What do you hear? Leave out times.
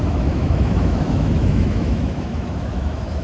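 Freight train of autorack cars rolling past on the track: a steady rumble of steel wheels on rail that swells and eases as the cars go by.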